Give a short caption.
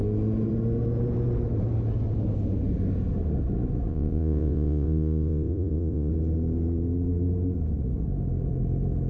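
Yamaha FZ6's 600cc inline-four engine heard from the rider's seat while riding slowly through town.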